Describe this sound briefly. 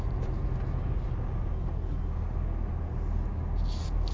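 Steady low drone of a lorry's diesel engine and road noise inside the cab while driving.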